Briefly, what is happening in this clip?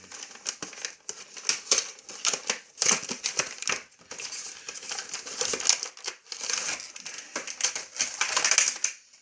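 Cardboard and plastic toy packaging being opened by hand.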